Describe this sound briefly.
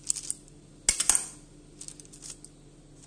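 Table knife cutting a log of soft cookie dough, its blade clicking against the hard work surface beneath the plastic sheet.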